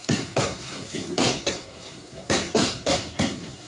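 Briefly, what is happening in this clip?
Boxing gloves landing punches during sparring: about a dozen sharp slaps and thuds in quick bursts of two to four, with short gaps between the combinations.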